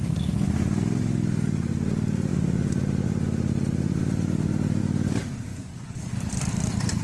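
Polaris Sportsman 850 Touring ATV's twin-cylinder engine running under light throttle, then the throttle closes about five seconds in and the engine drops to a steady idle.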